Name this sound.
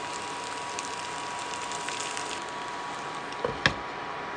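frying pan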